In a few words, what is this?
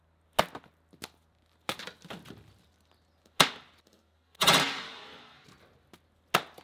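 whip sword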